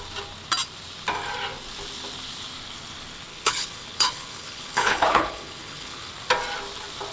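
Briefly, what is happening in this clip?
Frozen onions and bell peppers sizzling on a hot Blackstone flat-top griddle, with a metal spatula repeatedly scraping and clacking on the steel cooktop as the vegetables are stirred and turned.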